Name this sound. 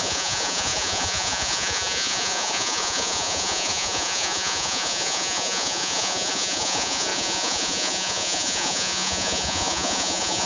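plasma cutter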